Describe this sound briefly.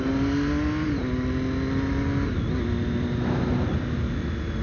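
Triumph Street Triple 675R's inline three-cylinder engine pulling under acceleration.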